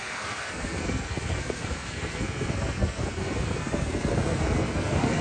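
Strong storm wind and heavy rain, the gusts buffeting the microphone with an uneven low rumble that builds about half a second in.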